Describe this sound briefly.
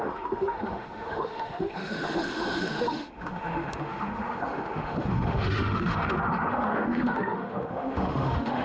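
Scuba regulator breathing heard underwater.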